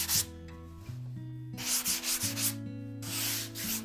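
Hand sanding of a polyurethane foam surfboard blank: rough rubbing strokes that stop briefly about half a second in and again about three seconds in, over sustained low background tones.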